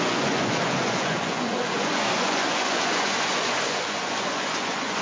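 Seawater washing up and back over algae-covered shore rocks, a steady rush of water that eases slightly after the first second.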